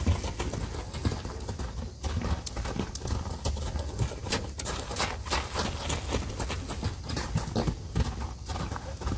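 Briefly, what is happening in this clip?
A horse's hoofbeats on a gravel and dirt lunging ring as it circles at a brisk pace on the lunge line, louder as it passes close by.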